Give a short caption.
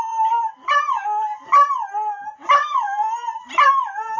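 Miniature schnauzer howling. It starts with long howls that rise and fall in pitch.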